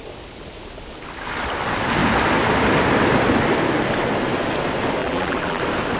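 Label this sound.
wind and water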